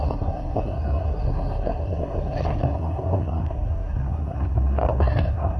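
Thick coconut curry bubbling in an earthenware pot over a lowered flame while buttermilk is poured in, with a few light clicks about two and a half and five seconds in.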